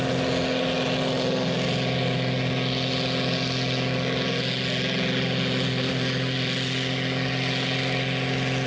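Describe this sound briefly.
Tractor diesel engine held at steady high revs while pulling a weight sled.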